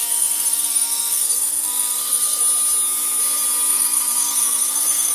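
Table saw running steadily, heard faintly, as an end-grain hardwood board is trimmed on it.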